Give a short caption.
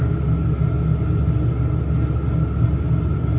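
KONE hydraulic elevator cab travelling down, heard from inside the cab: a steady low rumble with a faint, steady high whine.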